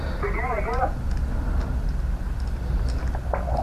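Small SDR shortwave receiver's speaker hissing with band noise as it is tuned up the 20-metre amateur band. About half a second in, a brief burst of garbled, off-tune voice passes through the hiss. There is a faint click near the end.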